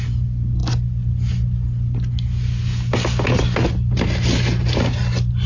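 Plastic action figures being handled and lifted off a display, with short clicks and scrapes that come thickest about two and a half to three and a half seconds in, over a steady low hum.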